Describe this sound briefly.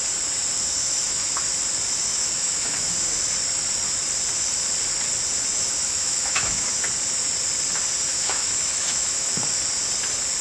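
Night insect chorus, a steady high-pitched chirring with a fast pulsing rhythm, typical of crickets in autumn.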